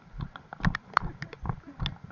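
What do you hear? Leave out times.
Footsteps on a grassy, earthen trail.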